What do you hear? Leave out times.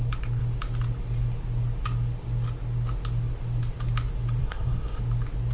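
Scattered light clicks and taps of a screwdriver and small screws as the bail-area screws are undone on a Penn Spinfisher VI 7500 spinning reel.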